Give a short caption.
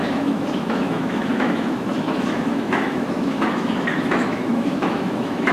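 Water sloshing inside a hand-held film developing tank as it is turned over and back in repeated agitation rotations, with faint knocks, over a steady background hiss.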